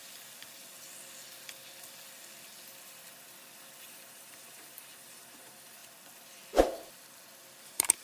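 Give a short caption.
Pork spare ribs and chopped onion sizzling gently in a frying pan while a wooden spoon stirs them, with scattered light taps and scrapes of the spoon against the pan.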